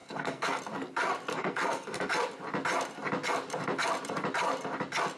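Hand smoothing plane shaving along the corner of a square wooden blank clamped in a workbench, in quick repeated strokes, about three a second. The corners are being planed off to make the blank octagonal for turning.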